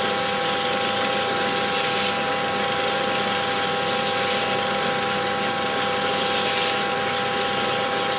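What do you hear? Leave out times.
Steady hiss and hum with a few fixed tones, unchanging throughout: background noise of a silent-film transfer rather than any sound of the machines shown.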